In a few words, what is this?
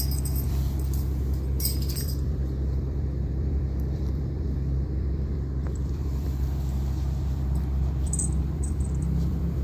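hum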